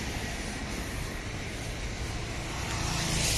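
Road traffic: a car's engine and tyres on the road, growing a little louder about two and a half seconds in as it comes closer.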